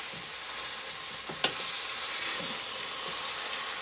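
Ground beef frying as it browns in a pot: a steady sizzle, with one sharp click about one and a half seconds in.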